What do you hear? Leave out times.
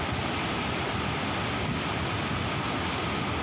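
Steady rushing of a large waterfall in full flood, with wind buffeting the microphone.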